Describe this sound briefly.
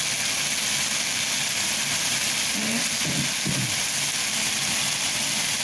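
Whole tomatoes sizzling in hot oil in a frying pan, a steady hiss.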